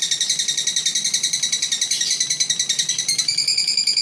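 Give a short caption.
Masked lovebird (blue mutation) giving a long, unbroken ngekek.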